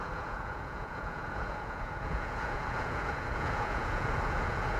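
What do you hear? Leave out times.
A vehicle on the move.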